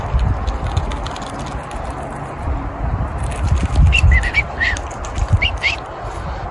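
A bird chirping a string of short, high notes about four seconds in, for a couple of seconds. Low thumps come at the start and again about four seconds in.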